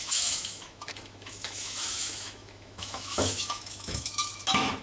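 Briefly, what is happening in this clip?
Rice being washed in a stainless steel sink. A few short rattles and clinks come first.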